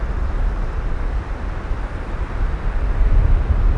Soundscapes > Nature
A recording at the coast of Solway Firth estuary.
water, firth, estuary